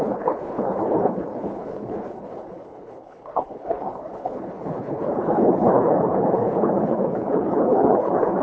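Water rushing and gurgling, starting suddenly, easing off briefly and then swelling again, with a few faint clicks.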